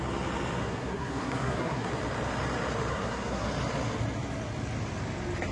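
Steady vehicle noise: a bus's diesel engine running close by, a continuous low rumble without a break.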